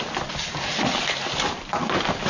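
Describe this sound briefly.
Shredded crinkle-paper packing fill and a cardboard box being handled: irregular rustling and crinkling, with scattered knocks and taps as items are lifted out and set down.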